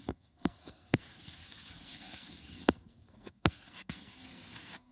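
Wheels clicking and knocking over track joints, about seven sharp knocks at irregular intervals over a steady rushing noise.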